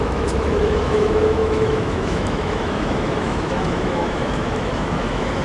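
Street traffic noise: a steady hum of road vehicles, with a faint steady tone through the first couple of seconds.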